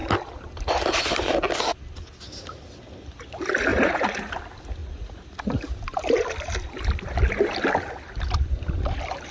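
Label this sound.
kayak paddle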